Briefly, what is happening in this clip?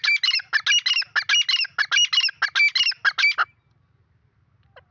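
Grey francolin calling.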